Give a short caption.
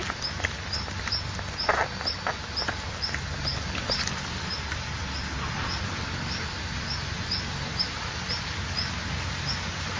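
Outdoor natural ambience.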